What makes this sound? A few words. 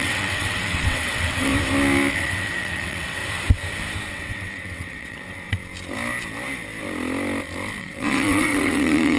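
dirt bike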